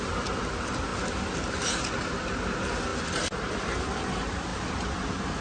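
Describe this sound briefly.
Steady ambience of a large warehouse store.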